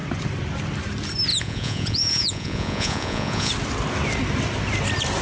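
Young macaque squealing: two short, very high-pitched squeals less than a second apart, each arching up and then falling away, and a fainter squeak near the end.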